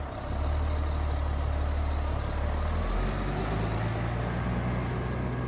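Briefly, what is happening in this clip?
Diesel engine of a semi-truck loaded with scrap steel, idling steadily.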